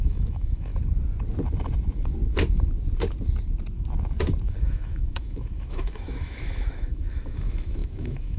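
Wind rumbling on the microphone, with scattered light clicks and knocks and a short rustle as a landed largemouth bass and lake weed are handled and unhooked in a plastic kayak.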